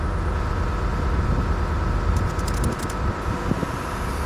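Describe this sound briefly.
A vehicle or machine engine running.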